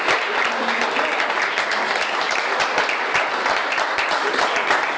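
A small group of people clapping steadily.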